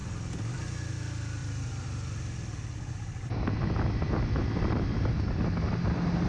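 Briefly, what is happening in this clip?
Motorcycle engine running under way, with wind rushing over the microphone.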